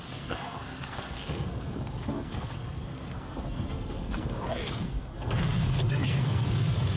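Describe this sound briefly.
Landing craft (LCVP) crossing rough sea: engine and hull noise under rushing water, spray and wind.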